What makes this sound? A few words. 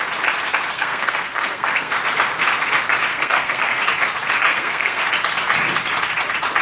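audience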